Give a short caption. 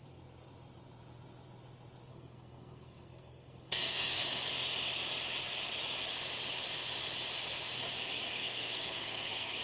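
Air hissing out of a truck tyre through an ARB E-Z Deflator with the valve core unscrewed and withdrawn.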